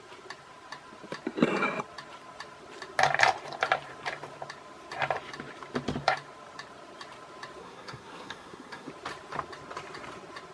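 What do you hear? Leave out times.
Scattered light clicks and knocks of a small LED circuit board and other small items being handled and set down on a cluttered workbench, over a faint steady hum.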